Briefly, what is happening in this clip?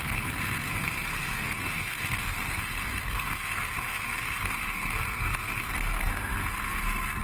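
BMW 135i on track at speed: heavy wind noise over the outside-mounted camera with the turbocharged straight-six engine running underneath.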